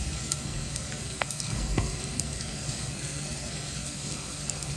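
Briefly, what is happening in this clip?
Onion frying in a pan on the stove: a steady, even sizzle.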